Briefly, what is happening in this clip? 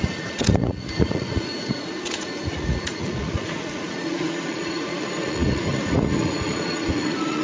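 Electric mountain-railway train wheels rumbling and knocking over the rails, quieting as the train slows into a station.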